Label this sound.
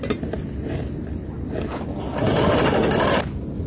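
blower fan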